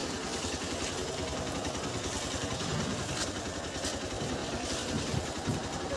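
Small two-wheeler engine idling steadily at low revs.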